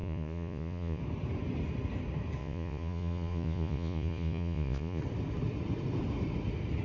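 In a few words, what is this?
train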